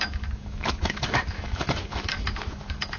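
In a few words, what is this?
landing net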